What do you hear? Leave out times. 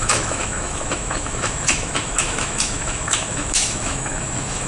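Close-miked chewing of a mouthful of fried noodles and raw bok choy leaves, with irregular sharp clicks and crunches from the mouth.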